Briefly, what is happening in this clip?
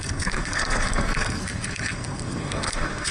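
Bay water lapping and splashing lightly against an inflatable float tube: irregular small wet clicks and slaps over a steady wash.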